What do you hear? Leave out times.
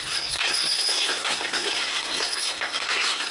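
A team of draft horses pulling a wheeled forecart over brushy, snowy ground: irregular clinking of harness hardware and a hanging chain, with twigs snapping under hooves and wheels.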